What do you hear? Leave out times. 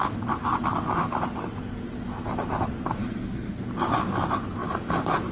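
Glass pen nib scratching faintly across a paper card while writing in cursive, in two spells of quick strokes.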